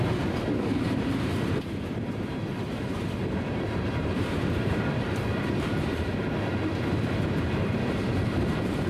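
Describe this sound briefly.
Union Pacific coal train passing close by.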